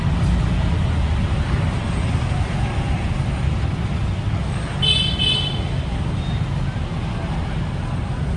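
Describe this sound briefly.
Steady low rumble of road traffic.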